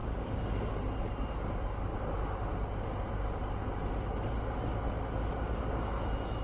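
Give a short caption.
BMW R1250 GS Adventure's boxer-twin engine running steadily while the motorcycle cruises, a continuous low rumble mixed with wind and road noise at the rider's position.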